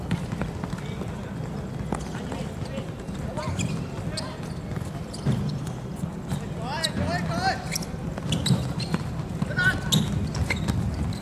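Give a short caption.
Footballers shouting short calls to each other during play, with the thuds of the ball being kicked and feet on the artificial turf, over a steady low background rumble.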